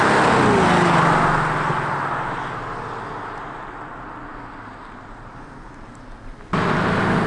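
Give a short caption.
BMW 730d (F01) 3-litre turbodiesel with a retrofitted active sound generator producing a deep V8-style exhaust note as the car drives past. The note swells as it approaches, drops in pitch as it passes and fades away.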